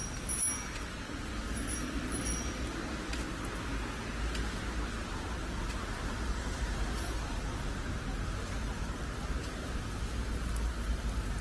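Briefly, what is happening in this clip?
Street traffic noise: a steady low rumble of passing cars and other motor vehicles.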